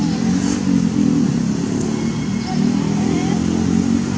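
A vehicle engine running, a steady low hum.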